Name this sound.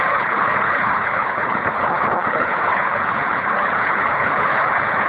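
vehicle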